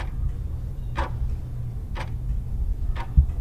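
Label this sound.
clock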